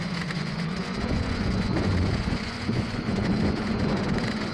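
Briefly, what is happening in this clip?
SK450 quadcopter's four brushless motors and propellers in flight, heard through the onboard camera's microphone: a steady drone whose pitch wanders up and down with throttle, with a few sharp upward swoops as power is punched for flips and rolls.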